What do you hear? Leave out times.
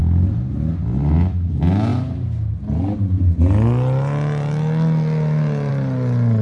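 Off-road 4x4's engine revved up and eased off again and again.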